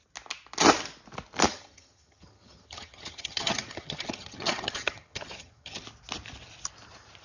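Thin clear plastic wrapping being slit open and torn apart by hand: two sharp rips about a half and one and a half seconds in, then a long stretch of crinkling and tearing as the plastic is pulled off a mirror glass.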